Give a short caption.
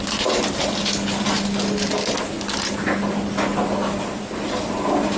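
A steady low hum runs under scattered light clicks and knocks.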